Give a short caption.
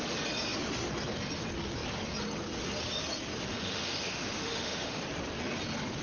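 Double-stack intermodal well cars passing at speed: a steady loud rumble and clatter of steel wheels on rail. Brief high wheel squeals come and go.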